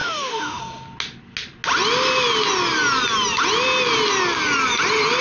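Small electric motor of a handheld cordless car vacuum cleaner whirring. It starts and winds down, two clicks follow, and from about one and a half seconds in it runs steadily with its whine swooping up and down in pitch.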